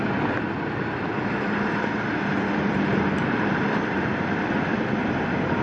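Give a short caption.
Diesel engines of semi-trucks running as tractor-trailers pull past at low speed, with tyre and road noise.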